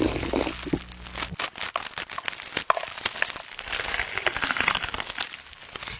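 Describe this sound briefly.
Crackling and crunching eating noises at the table.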